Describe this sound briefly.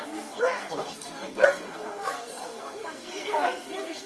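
Indistinct chatter of many voices in a room, children's voices among them.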